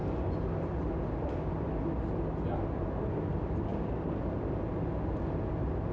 Very loud air conditioning in the foot tunnel under Cannon street station, Cousin Ln, London, UK - Very loud air conditioning under Cannon Street Station
Another tunnel for the Thames footpath and another loud air conditioning outlet. It is always dry and homeless people sleep here. It is beside the Banker riverside pub, very popular at lunchtime and a couple of historic cannons (guns) are placed incongruously nearby. Typical City of London juxtapositions. Tourists and joggers pass by.